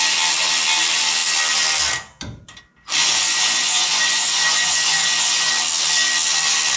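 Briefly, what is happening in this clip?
A few scattered ratchet-like clicks.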